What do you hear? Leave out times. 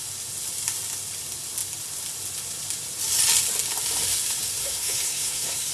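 Chopped garlic, onion and ginger sizzling in hot oil in a metal pot, stirred with a metal spoon that scrapes along the pot bottom again and again.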